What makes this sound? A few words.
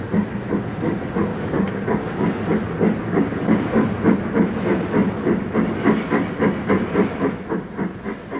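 steam locomotive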